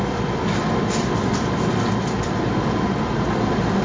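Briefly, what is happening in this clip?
Steady interior noise in the driver's cab of a Keihan 13000 series electric commuter train: an even rumble with a thin steady whine and scattered faint clicks.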